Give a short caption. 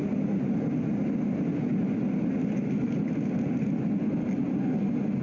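Boeing 737-800's CFM56 turbofan engines in reverse thrust during the landing rollout, heard from inside the cabin.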